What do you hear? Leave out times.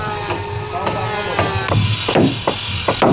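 Woodworking at a wooden boat build. First comes a string of sharp chopping blows on timber.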